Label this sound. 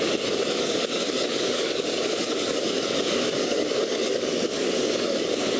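plasma cutter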